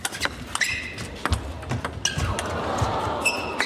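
Table tennis rally: the celluloid-type ball clicks sharply off rubber paddles and the table, and players' shoes squeak on the court floor. A hiss of crowd noise swells in the second half.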